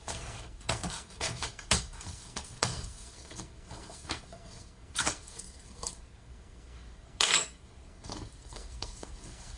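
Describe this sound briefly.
Boxes and computer parts being moved around and set down on a workbench.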